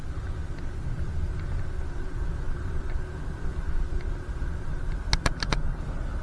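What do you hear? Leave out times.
Steady low wind and road rumble from riding a bicycle in traffic.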